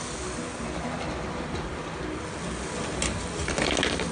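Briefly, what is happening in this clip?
Wire-mesh skimmer clinking against a stainless steel plate as fried masala vadai are tipped off it, over a faint steady hiss.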